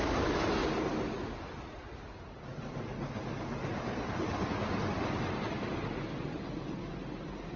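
Wooden roller coaster train (Knoebels' Twister) rumbling and clattering along its track through the wooden support structure. It is loudest as the train passes close in the first second or so, dips briefly around two seconds in, then swells again and slowly fades.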